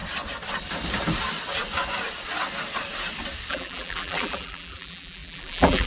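Pork shoulder steaks sizzling on a barbecue grill, with a metal spatula clicking and scraping against the grate as they are worked. There is a louder scrape about five and a half seconds in as one steak is flipped.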